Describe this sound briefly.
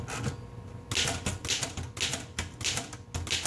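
Royal Model P portable typewriter being typed on in three or four short runs of sharp key strikes.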